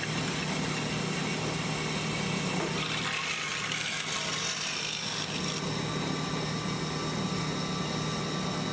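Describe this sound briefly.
Hyd-Mech S-23A horizontal band saw running, its blade feeding down through a steel square tube under flood coolant: a steady motor hum with a thin high whine from the cut.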